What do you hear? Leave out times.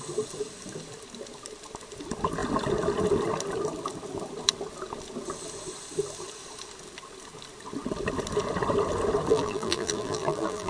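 Scuba diver breathing through a regulator underwater: a short hiss on each inhale.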